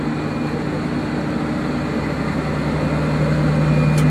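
Steady hum of the space station module's ventilation fans and equipment: a low drone with a steady tone in it over an even rush of air, growing a little louder near the end, with one small click.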